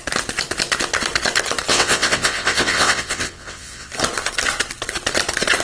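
A deck of tarot cards being shuffled and handled by hand: dense, irregular flicking and rustling of card stock, with a brief lull about three and a half seconds in.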